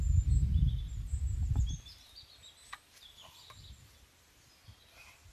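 A loud low rumble on the microphone that stops abruptly about one and a half seconds in. Then quiet, with faint high bird chirps and a couple of light clicks.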